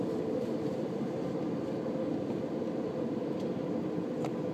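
Steady jet-engine and airflow noise inside an Airbus A330's cabin at a window seat over the wing, an even rush with a faint steady tone running through it.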